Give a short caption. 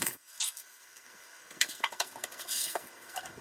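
Plastic scoop digging loose coconut-fibre substrate out of a glass tank: irregular scrapes, rustles and light clicks against the glass.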